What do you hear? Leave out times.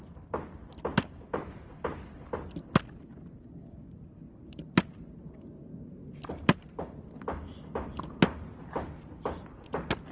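Partly filled plastic water bottle being flipped again and again and landing on the hard ground.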